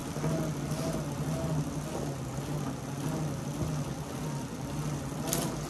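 Road bike tyres spinning on Tacx bicycle rollers, a steady low mechanical hum with a rhythmic pulse about twice a second from the pedalling. A single sharp click about five and a half seconds in.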